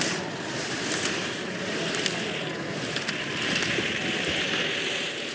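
Slalom skis carving and scraping across the hard, icy race course in a steady hiss, with a few sharp clacks as slalom gates are struck.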